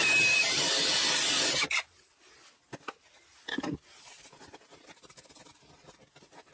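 Cordless drill driving a hole saw through a caravan's wood wall panel, a dense grinding whir that stops suddenly about two seconds in. Then a few knocks, the loudest near the four-second mark, and light scrapes as the drill and the cut-out wooden disc are handled and set down on the bench.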